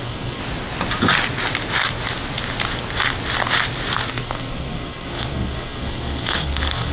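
A few faint, short clicks and scuffles from a puppy moving about as it gets up and stands, scattered over a low steady hum.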